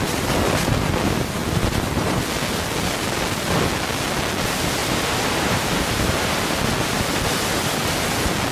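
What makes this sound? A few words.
noise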